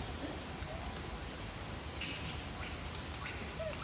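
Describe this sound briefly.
Steady, high-pitched insect chorus droning without a break.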